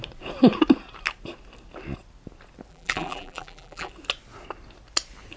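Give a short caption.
Close-miked eating sounds: chewing and crunching food, with irregular sharp wet smacks and clicks.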